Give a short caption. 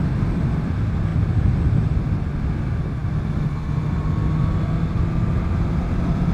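Honda CB1000R's inline-four engine pulling at a steady cruise, heard from the rider's helmet camera over the rush of wind noise.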